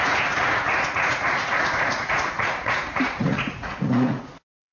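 Audience applauding, the clapping thinning out and fading, then cut off abruptly about four and a half seconds in.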